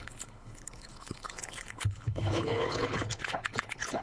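Small dog chewing and smacking food with many quick wet clicks, and a louder low rumble for about a second and a half in the middle.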